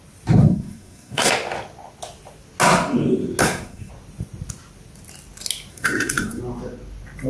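A few sharp knocks and clicks of an egg being tapped and cracked against a glass mixing bowl, then the shell pulled apart to drop the egg in near the end.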